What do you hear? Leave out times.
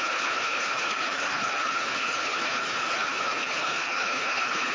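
Motorcycle cruising at a steady highway speed, its engine running at an even pitch under a constant rush of wind and road noise.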